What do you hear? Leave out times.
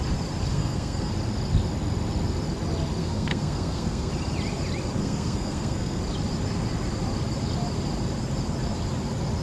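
Steady high-pitched chorus of insects over a low rumble.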